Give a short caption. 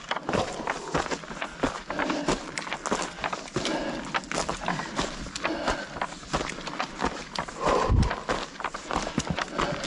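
Footsteps on a stony mountain trail, with trekking-pole tips clicking on rock, in a quick, uneven patter.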